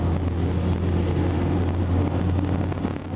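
Ford Transit van's 170 hp turbodiesel engine running at speed, heard from inside the cab as a steady low drone over road and wind noise.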